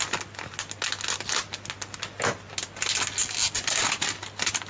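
Plastic Lego minifigure blind bag crinkling in the hands as it is worked and torn open: irregular sharp crackles, thickest in the second half.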